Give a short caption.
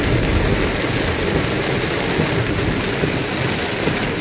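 Steady noise of a car driving through heavy rain on a wet highway, heard from inside the cabin: rain on the car body and tyres on the wet road, with a few faint ticks of drops.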